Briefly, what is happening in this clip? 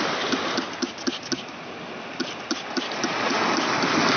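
Metal chisel tapping on rock in three quick clusters of sharp clicks, four or five strikes each.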